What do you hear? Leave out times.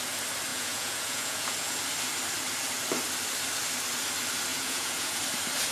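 Bacon and eggplant slices sizzling steadily in hot oil in a pan while being stirred and turned with a wooden utensil, which knocks against the pan in occasional sharp clicks.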